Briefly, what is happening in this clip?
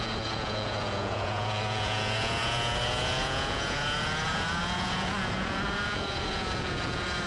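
Racing kart's two-stroke engine heard onboard, its pitch climbing as the kart accelerates and dropping when the driver lifts off for corners, several times over. A steady rush of wind and road noise runs underneath.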